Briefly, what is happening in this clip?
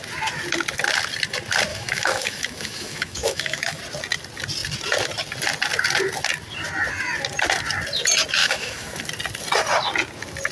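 Dry, gritty sand-cement block being crushed and crumbled by hand, giving irregular crunches and crackles as grains and small stones fall into a plastic bowl.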